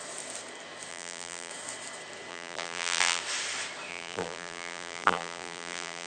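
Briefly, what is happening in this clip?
Fingertip dragging through a thin layer of uncooked rice grains on a plastic tablecloth: a faint grainy rustle.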